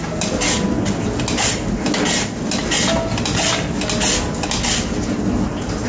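Raw sweet potato slid rapidly back and forth across the blade of a plastic mandoline slicer, a quick scraping slice about three times a second, thin slices falling into a stainless steel tray.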